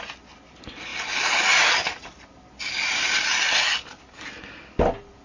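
A sharp VG-10 san-mai folding knife slicing through a strip of thin printed paper: a click at the start, then two drawn-out papery cuts of about a second each, and a single knock about five seconds in.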